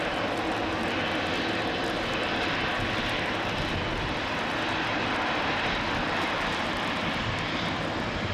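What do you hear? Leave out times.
Boeing 777-300ER's twin GE90 jet engines running at taxi power as the airliner taxis past: a steady, loud rushing whine that holds even throughout.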